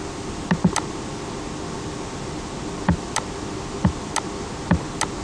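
Computer mouse clicking through browser tabs: a quick cluster of clicks about half a second in, then after a pause four press-and-release double clicks roughly one a second, over a faint steady hum.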